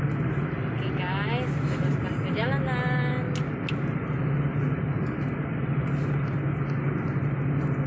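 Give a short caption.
Engine and tyre noise inside a moving car's cabin: a steady low drone with road hiss at an even level.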